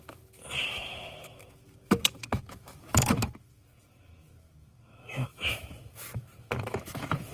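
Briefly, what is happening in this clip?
Wiring work by hand: small clicks, scrapes and rustles as yellow butt-splice connectors are fitted onto the wires of a new blower motor connector and squeezed with crimping pliers.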